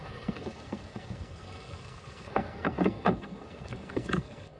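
Wind noise on the microphone, with a string of light clicks and knocks about two and a half to three and a half seconds in as a power cord and its plug are handled and fed through a hole in a wooden panel. Near the end the wind gives way to a faint steady low hum.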